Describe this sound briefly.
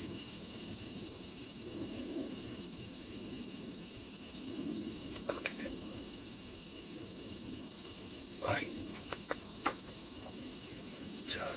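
Night insects trilling in one steady, loud, high-pitched chorus.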